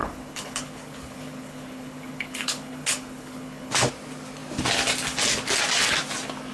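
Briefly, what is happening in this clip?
A steady low electrical hum runs under scattered small clicks and scrapes.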